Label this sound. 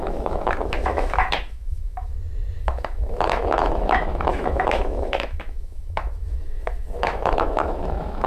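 marble run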